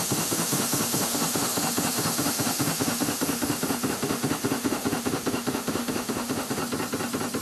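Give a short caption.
Flywheel-driven mechanical punch press running continuously, its strokes making a rapid, evenly spaced clacking over a steady motor hum.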